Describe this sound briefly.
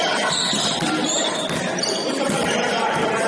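A basketball bouncing on a hardwood gym court amid players running, with players' voices calling out across the court, all echoing in a large hall.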